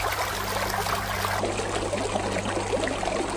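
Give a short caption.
Partly frozen stream trickling and splashing steadily, with a few abrupt cuts between spots.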